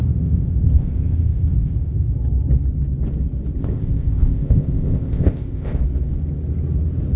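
Suzuki Karimun kei car driving, heard from inside the cabin: a steady low rumble of engine and road noise.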